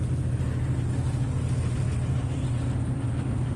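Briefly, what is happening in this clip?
A John Deere 9670 STS combine's diesel engine runs steadily with a constant low hum.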